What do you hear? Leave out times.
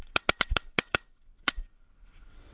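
A volley of shotgun blasts from several hunters firing together.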